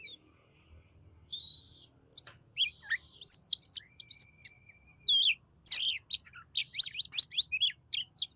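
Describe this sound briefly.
Oriental magpie-robin singing loudly and without pause.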